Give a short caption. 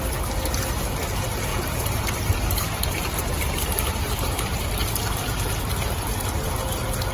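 Garden water fountain running: a steady trickle and splash of falling water.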